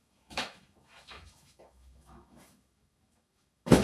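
Knocks from a wooden wardrobe cupboard being handled: a short knock just after the start, faint bumps and rustling, then a sharp bang near the end.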